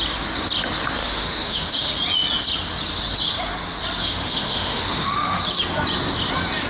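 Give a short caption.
Small birds chirping: many short, high chirps repeating through the whole stretch over a low, steady background rumble.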